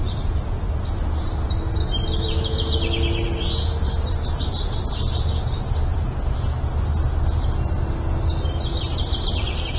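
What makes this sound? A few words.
songbird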